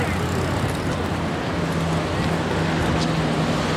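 Steady outdoor rumble of traffic-like noise and moving air, heard from a moving bike, with faint voices of people nearby.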